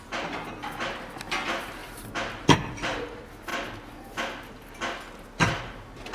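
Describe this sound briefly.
Steel rebar being handled and tied at its crossings: irregular metallic clicks and knocks as the bars clink against one another, with a few sharper, louder knocks among them.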